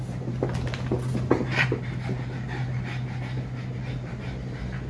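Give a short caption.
Boston Terrier panting, over a steady low hum.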